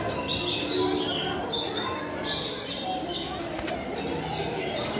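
Many birds chirping at once: short high notes overlapping one another, many of them falling in pitch.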